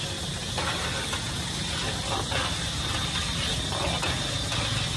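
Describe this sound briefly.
Metal strainer clinking, tapping and scraping against a large wok as fried shallots are scooped out of hot oil, with two sharper knocks early on, over a steady low rumble.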